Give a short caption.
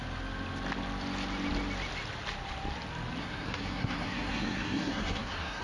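A motor boat runs at low speed.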